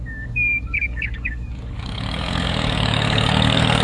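Birds chirping a few short times in the first half over a low hum. Then a small tractor engine sound sets in about two seconds in and grows steadily louder.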